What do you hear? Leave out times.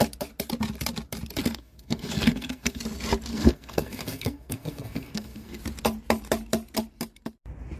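Rapid, irregular tapping of a metal rod against hardened concrete caked between the cable entry ports of a fibre optic splice closure, chipping it loose.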